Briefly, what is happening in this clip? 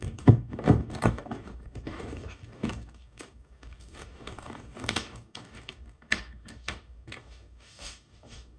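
Desk items being handled and sorted: irregular light clicks and knocks of small objects against a plastic basket and the desk, with paper and plastic packets rustling and crinkling.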